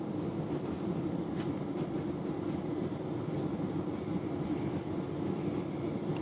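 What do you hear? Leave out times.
Class 357 Electrostar electric train running steadily, heard from inside the carriage: a steady rumble with scattered clicks from the rail joints.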